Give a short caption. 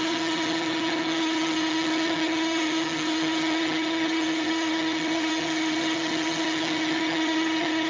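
Hoover Hooverette model 2944 vacuum cleaner running steadily, a strong hum with a high whine, as its hose and metal wand pick up dry debris from a carpet.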